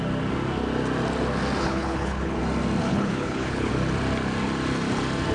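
A small sailboat underway: a steady low motor hum, with wind on the microphone and water rushing and splashing along the hull.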